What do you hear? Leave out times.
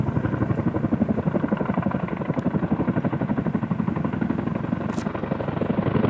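Two Boeing CH-47 Chinook tandem-rotor helicopters approaching, their rotor beat growing gradually louder.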